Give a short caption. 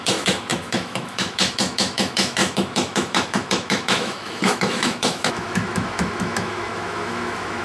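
Rapid hammering.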